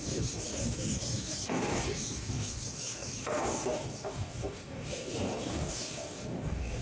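Chalkboard being wiped with a duster in rapid back-and-forth strokes, a repeated dry rubbing hiss. Two short knocks come about one and a half and three seconds in.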